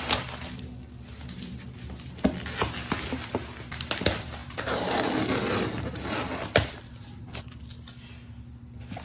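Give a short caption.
Black bubble-wrap packaging crinkling and rustling as hands pull a cardboard box out of it, with scattered sharp snaps.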